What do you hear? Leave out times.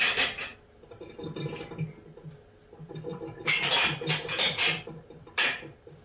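Intermittent clattering, knocks and scrapes of objects being handled, over a low steady hum.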